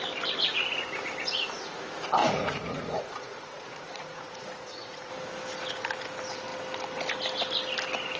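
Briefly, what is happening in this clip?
A dog eating dry kibble from a plastic bowl, with small birds chirping in the background and a faint steady hum.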